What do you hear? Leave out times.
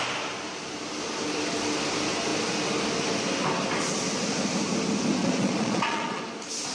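Steel drum making machinery running: a steady machine hum with a few metallic clanks as a rolled steel drum body is handled and clamped into the seam welder.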